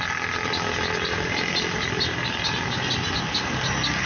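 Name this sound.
traffic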